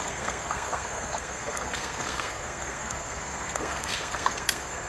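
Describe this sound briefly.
Shallow stream running over a rocky bed.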